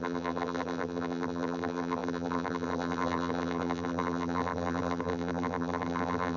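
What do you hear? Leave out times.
Class 37 diesel locomotive's English Electric V12 engine running steadily as it approaches at the head of a heavy freight of loaded wagons.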